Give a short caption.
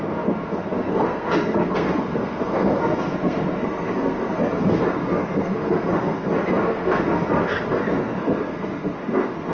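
Cabin noise of a local electric train running along the line: a steady rumble of wheels on the rails, broken by short clicks and knocks from the track throughout.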